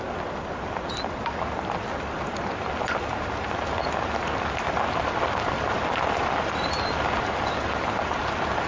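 Water dripping: scattered single drops falling into a puddle over a steady wash of noise that swells a little in the middle.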